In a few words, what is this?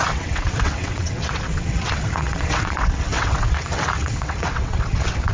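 footsteps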